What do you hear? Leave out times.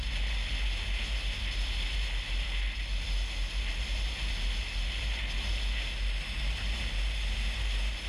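Car driving along a road: a steady, loud rumble of engine and road noise, with an even hiss on top.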